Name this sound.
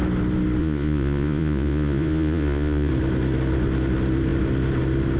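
motorcycle engine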